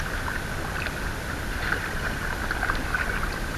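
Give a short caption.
Kayak paddle strokes on calm water: small splashes and drips from the blades, scattered through the whole stretch, over a steady low rumble.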